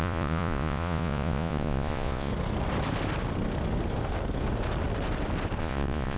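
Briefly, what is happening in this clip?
18 hp super kart's engine running hard at racing speed, heard from onboard, with tyres squealing several times through the corners.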